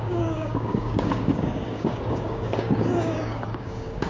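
Tennis rally: sharp pops of the ball off the rackets, about one every second and a half.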